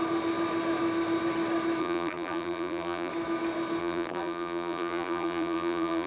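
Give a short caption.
Steady jet engine drone inside the cabin of a KC-135 tanker moving along the ground, dominated by one strong hum with several higher whining tones above it and a slight regular pulsing.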